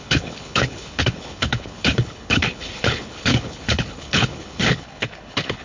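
Hand digging tools chopping into hard clay soil: irregular dull thuds at about two to three strikes a second, with the blows of two diggers overlapping.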